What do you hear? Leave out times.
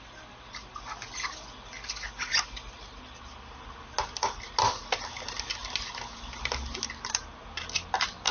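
Precision screwdriver backing out the small screws of a laptop's heat-pipe cooler and fan: irregular light clicks and short scrapes of the bit on the screw heads and metal.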